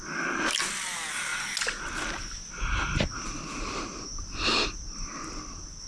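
Insects chirring in a pulsing chorus that swells and fades about once a second. A sharp click and a brief swish come about half a second in, and another click follows a second later.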